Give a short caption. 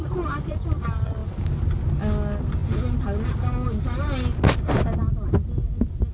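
Car running slowly, heard from inside the cabin as a steady low engine and road rumble.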